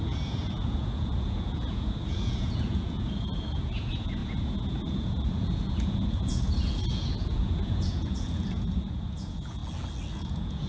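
Steady high-pitched chirring of insects, with a few short high chirps and a low rumble underneath; it dips briefly in level near the end.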